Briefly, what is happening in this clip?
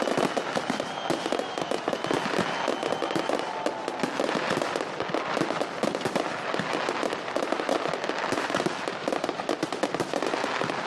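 Aerial fireworks display: a dense, continuous barrage of sharp cracks and pops from bursting shells and crackling stars.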